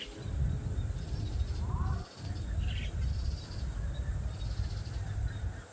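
Low rumble on the microphone that comes and goes in long stretches, with a few faint bird chirps and a high, pulsing insect buzz behind it.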